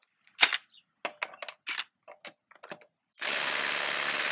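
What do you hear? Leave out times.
Ryobi compact brushless impact driver hammering rapidly on a truck lug nut torqued to about 150 ft-lb, breaking it loose.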